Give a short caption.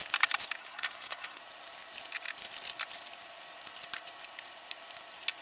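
Tins and food packets being handled and moved on a kitchen cupboard shelf: many small clicks and knocks with packaging rustling.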